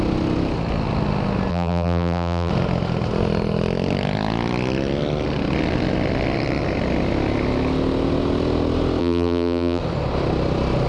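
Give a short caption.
Sport quad's engine running under way, its pitch rising and falling repeatedly as the throttle is opened and eased.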